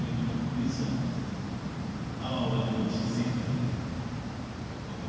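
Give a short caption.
A man's voice speaking through a handheld microphone, in two stretches, over a steady background hiss.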